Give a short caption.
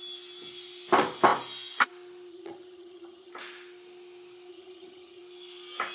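Hand work on a glued wooden bookshelf carcass.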